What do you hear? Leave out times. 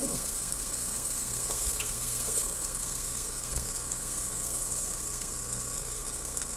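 Sub rolls toasting in butter in a hot frying pan: a steady sizzle.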